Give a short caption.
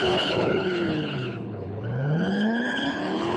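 Chrysler 300 sedan doing donuts.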